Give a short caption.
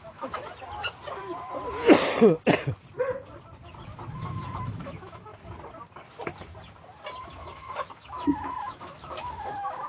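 Many caged laying hens clucking in short, overlapping calls.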